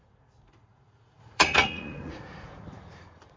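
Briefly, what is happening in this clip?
Steel cattle-handling gate and its latch clanking as the gate is worked open.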